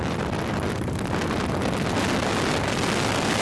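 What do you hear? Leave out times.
Heavy wind noise on the microphone over the steady low drone of a Victory Highball's V-twin engine cruising at road speed.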